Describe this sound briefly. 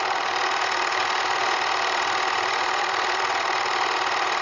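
Film projector running.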